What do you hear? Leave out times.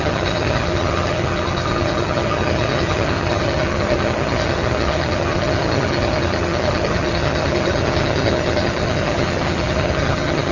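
Engine of a passenger boat running steadily under way, a deep hum with the wash of its wake on the water.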